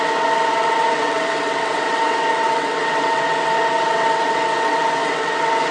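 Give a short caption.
Single-jet vertical-axis Pelton turbine with its directly coupled permanent-magnet generator running steadily under water pressure. A constant whine of several steady tones sits over an even rushing noise.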